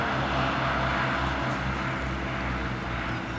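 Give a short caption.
Two-car diesel multiple unit running along the line.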